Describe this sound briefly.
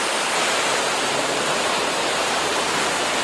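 Steady wash of lake surf, waves breaking on the beach, mixed with wind.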